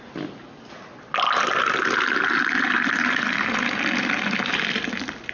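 A hot drink poured into a glass tumbler, splashing as it fills and froths up. The pour starts about one and a half seconds in, runs steadily and tails off just before the end.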